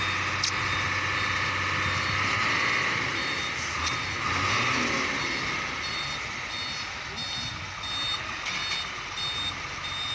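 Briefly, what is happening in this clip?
Diesel trucks running and manoeuvring.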